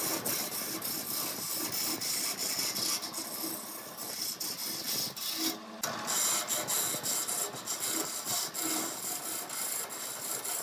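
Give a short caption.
Wood lathe spinning a segmented, glued-up wooden blank while a hand-held turning chisel cuts and scrapes its surface: a loud, dense rasping hiss with fast chatter.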